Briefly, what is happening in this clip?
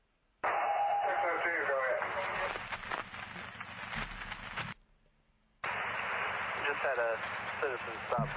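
Police scanner radio traffic: voices over a hissing, narrow-sounding radio channel. Two transmissions each start and stop abruptly.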